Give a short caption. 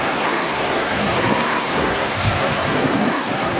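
Steady rushing of sea waves and surf, with wind buffeting the microphone now and then.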